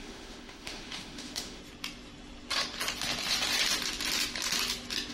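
Crinkling and rustling as new clothes are handled, with a few faint clicks at first and a busier run of crackles from about two and a half seconds in.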